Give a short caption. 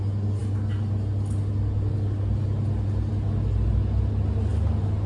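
Steady low hum of cafe machinery behind an espresso bar, with a few faint light clicks of cups and utensils.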